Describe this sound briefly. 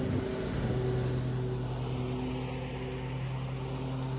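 Lawn mower engine running steadily at working speed, its hum swelling and easing slightly as it works.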